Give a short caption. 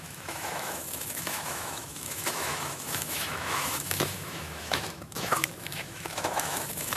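Hands squeezing and crumbling wet, grainy red dirt in a tub of muddy water: a continuous gritty crunching and squishing, with a few sharp crackles now and then.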